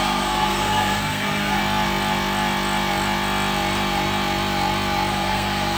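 JOOLTOOL running steadily, its motor giving a continuous whine with a clear fixed pitch, while a spinning abrasive wheel scrubs grime off a griddle's surface.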